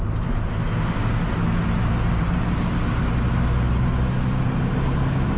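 Steady low drone of a vehicle engine with road noise, as while driving along.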